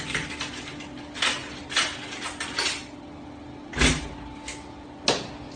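A few short knocks and rustles, with a heavier thump about three and a half seconds in, over a steady low hum.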